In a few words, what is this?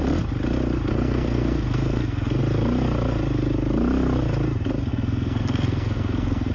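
dirt bike engine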